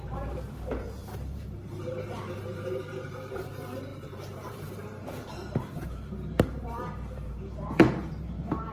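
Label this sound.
voices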